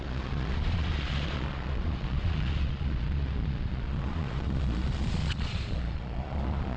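Pacific surf rushing into a hole in a volcanic rock shelf and washing back out, with swells of rushing water about one and two and a half seconds in. Heavy wind rumble on the microphone runs under it, and there is a single sharp click about five seconds in.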